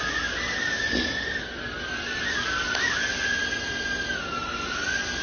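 JJRC H36 mini quadcopter's four tiny coreless motors and propellers whining in flight. The pitch wavers up and down with the throttle, sinking lower for a second or so in the middle before rising back.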